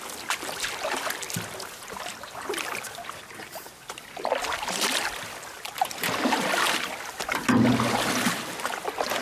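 Canoe paddle strokes: water swishing and dripping off the paddle blade in slow swells every couple of seconds, with one sharp thump about seven and a half seconds in.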